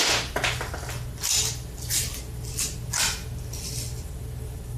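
One sharp snap, the shot of a Daisy 117 Targeteer spring-powered BB pistol. It is followed by about five softer clicks and scrapes spread over the next few seconds.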